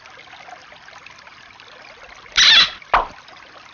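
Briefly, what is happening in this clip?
Shallow stream water trickling over rocks, faint and steady.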